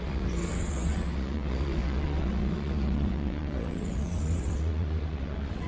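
Steady low rumble of background noise, with one short, high, rising-and-falling coo from a baby macaque near the end.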